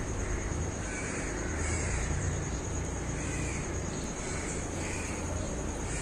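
Short animal calls, one every second or so, over a steady high whine and a low rumble.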